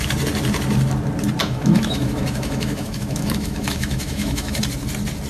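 Steady low mechanical hum in the room, with a few faint scattered clicks and rustles as dried garlic flakes are shaken from a plastic bag onto a raw turkey in a foil pan.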